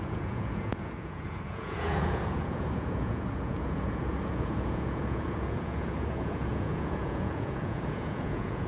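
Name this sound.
car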